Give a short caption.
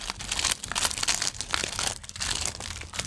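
Bars of stripe-carved soap crushed in bare hands: crunchy, crackling crumbling as the bars break into flakes.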